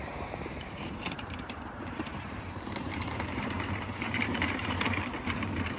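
Jet airliner engines heard at a distance, a low steady rumble with a hiss above it, growing louder about three seconds in.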